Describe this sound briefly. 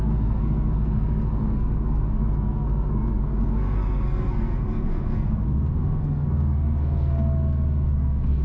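Steady low rumble of a car's engine and tyres heard from inside the cabin while driving along a highway.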